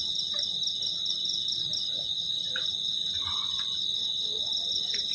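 Night insect chorus of crickets: a steady, continuous high trilling in several pitch layers, one of them pulsing rapidly, with a few faint scattered sounds underneath.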